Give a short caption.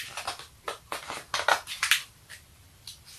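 Paper page of a picture book being turned and handled.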